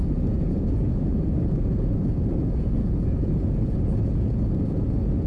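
Jet airliner cabin noise in flight: the engines and airflow make a loud, steady, low-pitched sound with a faint steady hum.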